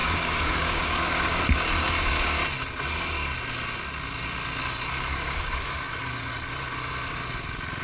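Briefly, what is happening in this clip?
Dirt bike engine running steadily while riding a dirt trail, heard close up from the bike itself.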